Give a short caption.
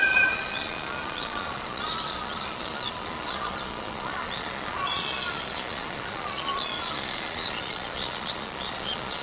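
Birds chirping and calling, many short calls one after another, over a faint steady low hum.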